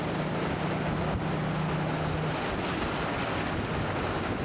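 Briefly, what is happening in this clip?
Ocean surf breaking and washing ashore, with wind buffeting the microphone.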